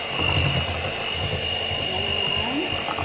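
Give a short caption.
Electrolux electric hand mixer running with a steady whine, its beaters churning carrot cake batter in a glass bowl.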